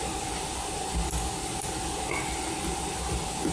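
A few faint, scattered clicks of small plastic parts being handled, as the housing of a mouse button's microswitch is worked back onto its base on the circuit board.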